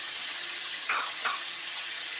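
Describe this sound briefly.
Food sizzling in hot oil in a pan while a utensil stirs it, clicking and scraping against the pan.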